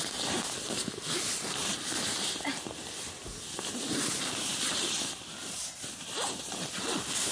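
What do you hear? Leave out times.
Marmot CWM down sleeping bag rustling and swishing as it is pushed by hand into its stuff sack. The fabric crinkles continuously, with irregular scrunching pushes.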